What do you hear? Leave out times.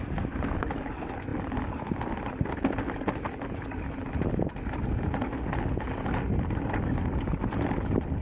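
Electric mountain bike riding down a dirt trail: wind buffets the camera microphone over the noise of the tyres on the ground, with many small knocks and rattles from the bike over the bumps.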